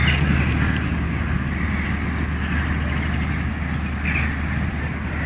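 Scattered short, high animal calls, several in a few seconds, over a steady low hum.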